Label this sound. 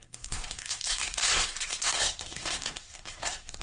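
card pack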